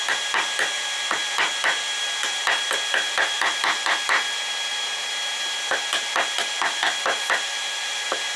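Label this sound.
hammer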